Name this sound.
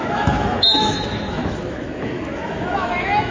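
whistle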